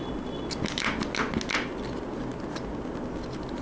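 Plastic Kinder Joy eggs clicking and knocking as they are picked up and handled in the hands: three sharp clicks in quick succession about a second in, over faint handling rustle.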